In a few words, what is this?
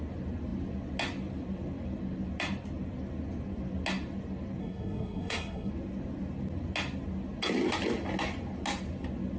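metronome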